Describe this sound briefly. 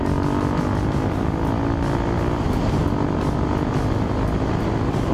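Irbis Z1 250's single-cylinder engine pulling hard.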